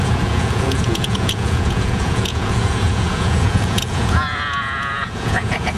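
Inside a car driving on a rough gravel road: steady low road and engine rumble with short rattles and knocks as it bounces over the bumps. About four seconds in, a brief wavering high tone sounds over it for about a second.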